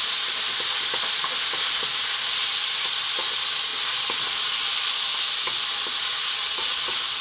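Cubed chicken, onion and peppers frying in oil in a pan, a steady sizzle, while a wooden spoon stirs them with scattered short scrapes and taps against the pan.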